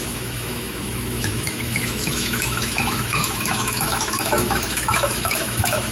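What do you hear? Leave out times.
Red wine being poured from a bottle into a glass measuring cup: a faint trickle of liquid with scattered small ticks.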